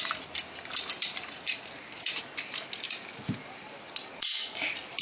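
Orange plastic toy cap-gun revolver clicking about ten times in light, sharp snaps, then two loud sharp cracks around four and five seconds in.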